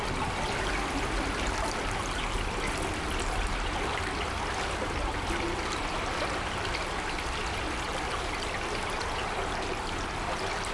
Soundscapes > Nature
A recording of water from a small stream passing through a trash screen.